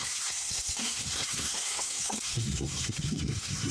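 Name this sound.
water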